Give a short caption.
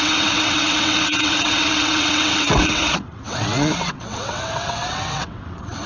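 Electric drill with a tiny bit drilling through the screw hole of an amber cab-light lens into a truck's roof.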